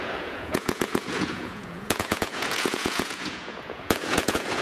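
Aerial fireworks bursting overhead: a continuous crackle of gold crackling stars, punctuated by clusters of sharp bangs about a second in, about two seconds in and again about four seconds in.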